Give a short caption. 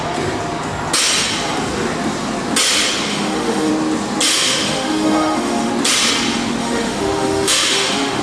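Loaded barbell with bumper plates touching down on the gym floor at the bottom of each deadlift rep.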